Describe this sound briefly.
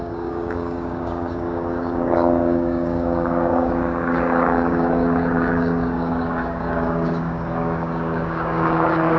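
Aircraft passing overhead: a droning engine whose tones slowly fall in pitch as it grows louder.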